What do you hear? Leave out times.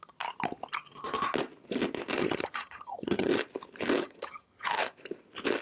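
A mouthful of dry, edible clay being chewed.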